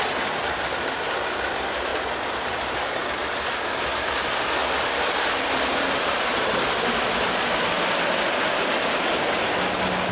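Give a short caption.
Vintage Marx tinplate toy electric trains running fast around the track, giving a steady noise of spinning motors and wheels on the tinplate rails.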